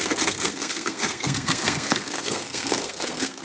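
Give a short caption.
A miniature dachshund puppy scrambling through an 8-inch flexible aluminium-foil duct, the foil crinkling and crackling with the dog's movement.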